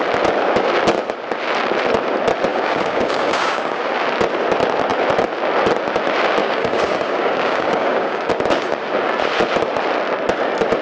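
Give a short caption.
New Year's Eve fireworks and firecrackers going off without pause: dense, overlapping bangs and crackling.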